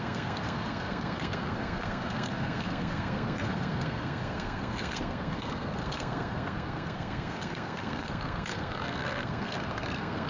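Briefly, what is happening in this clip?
Folding camp cot being unfolded and set up: its metal frame clicks, clacks and rattles in a string of sharp, separate knocks as the legs are opened and locked. Under it runs a steady rushing background noise.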